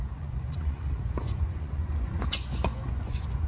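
Tennis ball struck by a racket on a serve, then a rally of sharp knocks from ball strikes and bounces, about five in all, the loudest a little past two seconds in. A steady low rumble runs underneath.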